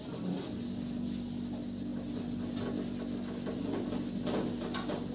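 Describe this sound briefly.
Writing on a board: a run of rubbing, scratching strokes.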